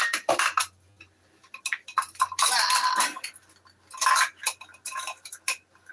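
Red plastic measuring cups clicking and clacking against each other as a nested set is pulled apart and handled, in a string of separate knocks with a longer rattle a little before the middle.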